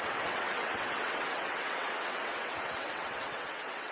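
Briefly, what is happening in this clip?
Sea waves washing onto the beach.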